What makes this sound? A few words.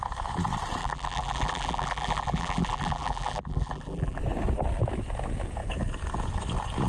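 underwater water noise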